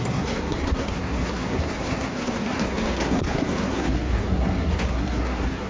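Steady rain falling, an even hiss dotted with the patter of individual drops, with one sharper drop-like tick about three and a half seconds in.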